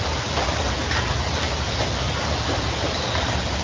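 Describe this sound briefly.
Bamboo grove rustling in the wind: a steady, dense rustle of leaves and stems.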